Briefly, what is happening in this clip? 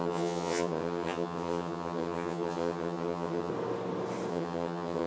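Small heart-shaped metal tins and lids being handled: a few short scrapes and rubs of tin.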